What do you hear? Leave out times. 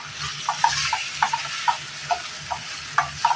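Beef pieces sizzling in a hot nonstick frying pan as they are sautéed, with a steady frying hiss.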